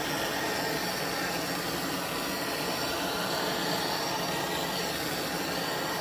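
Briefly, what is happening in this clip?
Hand-held gas torch burning steadily with a blue flame: a continuous rushing hiss with a faint hum in it.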